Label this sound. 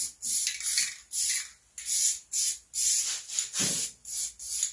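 spray paint can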